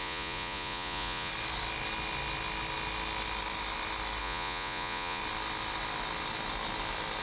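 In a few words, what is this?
air compressor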